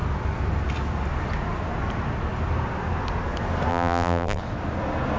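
A steady low background rumble, with a few light clicks and a brief rustle about three and a half seconds in, typical of handling noise.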